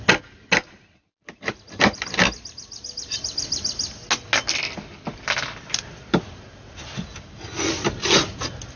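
Hammer and pry bar working loose rotted wooden corner trim: a series of sharp knocks, a brief high squeak about two and a half seconds in, and scraping wood near the end.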